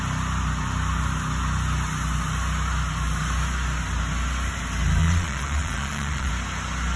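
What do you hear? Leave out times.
Small engine of a house-washing pump rig running steadily.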